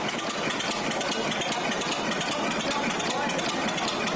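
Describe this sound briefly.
Vintage multi-cylinder stationary gas engine with large flywheels being started.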